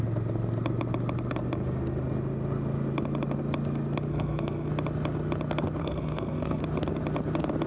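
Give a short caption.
Snowmobile engine running at low trail speed, its pitch slowly rising and falling with the throttle, over a constant rattling clatter.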